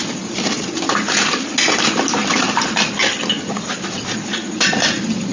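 Large leaves being handled and laid out on a concrete floor: irregular rustles and light clicks, with a louder rustle about two seconds in and a longer one near the end.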